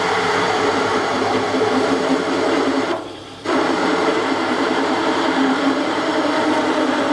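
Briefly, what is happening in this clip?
Lathe drilling 1045 steel with a 32 mm spade drill.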